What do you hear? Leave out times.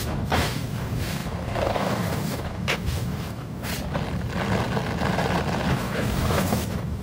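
Hands squeezing, scooping and sifting powdered scouring cleanser (Ajax and Comet) in a plastic tub: soft crunching and rustling in irregular swells, with one sharp tap late on.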